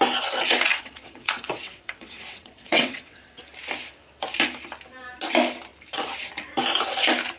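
Slotted metal spatula stirring and scraping through hot fried chicken pieces in a metal bowl, with repeated scrapes and clinks against the bowl's side as spice powder is tossed through the meat.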